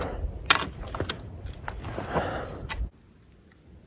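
Scattered light clicks and knocks of things being handled, stopping suddenly about three seconds in and leaving near silence.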